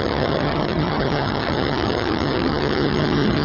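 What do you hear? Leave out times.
Ocean surf breaking and washing up on a sandy beach, a steady rush that swells and eases.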